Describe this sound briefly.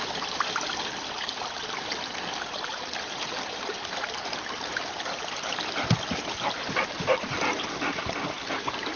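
Small stream trickling steadily.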